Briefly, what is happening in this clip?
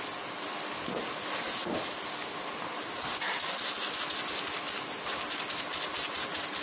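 Sponge dabbing leather dye onto a leather jacket sleeve.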